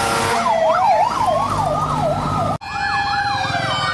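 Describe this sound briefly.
Fire truck sirens from several passing fire engines. They overlap in slow rising-and-falling wails and fast yelping sweeps. The sound breaks off and picks up again a few times.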